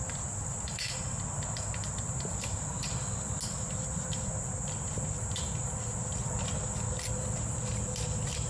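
Crickets trilling steadily at a high pitch, with scattered faint metallic clicks as a hex nut is turned by hand onto a steel bolt; the sharpest click comes a little under a second in.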